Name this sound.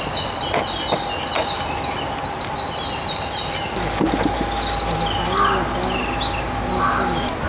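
bird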